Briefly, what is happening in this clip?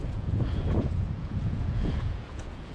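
Wind buffeting the microphone as a steady low rumble, with scattered knocks and clicks.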